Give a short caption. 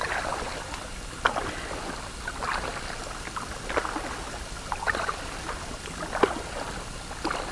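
Kayak paddle strokes on calm water.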